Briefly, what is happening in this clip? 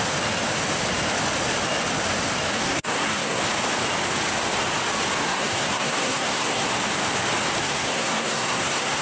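Steady rushing and splashing of a small stream pouring over rocks in little waterfalls.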